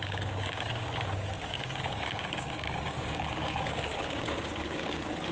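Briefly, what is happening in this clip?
Small motor of a homemade cardboard toy truck whirring steadily as the truck drives along concrete.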